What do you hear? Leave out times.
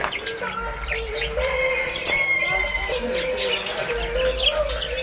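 A flock of small cage birds chirping and twittering together in quick, overlapping calls, over a steady low hum.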